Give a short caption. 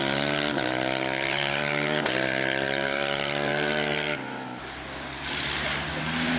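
Supermoto-style racing motorcycles accelerating hard past one after another, each engine revving up in rising sweeps through the gears, with a brief drop in pitch at each gear change.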